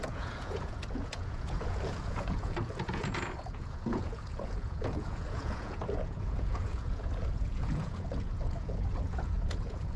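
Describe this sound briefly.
Wind buffeting the microphone and choppy water lapping against a small boat's hull, with many scattered knocks and taps from a fish and tackle being handled on the deck.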